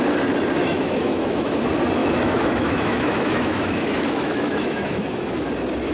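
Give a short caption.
Freight cars of a long mixed freight train rolling past on steel wheels: a steady rumble with clickety-clack over the rail joints and a few faint high wheel squeals.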